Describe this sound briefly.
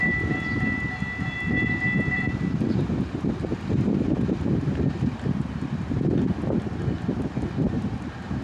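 Tri-Rail commuter train approaching and passing, its horn sounding four blasts, long, long, short, long, the standard grade-crossing signal.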